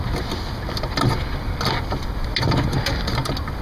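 A few short, sharp clicks and knocks of hard plastic parts being handled and pushed into place at the back of a 2008 Ford Focus headlamp unit while a new bulb is fitted. The loudest comes about a second in, with others near two and two and a half seconds in.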